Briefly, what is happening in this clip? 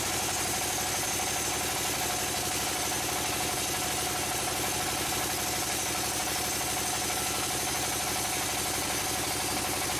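Vertical band sawmill running and cutting a log.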